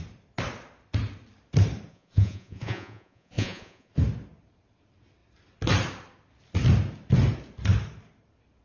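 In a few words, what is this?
thuds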